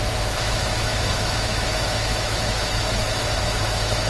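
Steady low hum under an even hiss, unchanging throughout, with no separate events.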